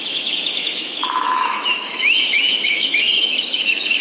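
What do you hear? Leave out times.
Small birds singing.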